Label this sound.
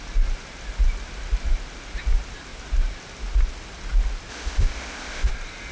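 footsteps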